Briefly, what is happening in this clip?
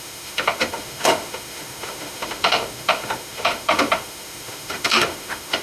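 Hands working at the rear expansion-slot brackets of an open desktop computer case: scattered, irregular clicks and knocks of metal and plastic parts.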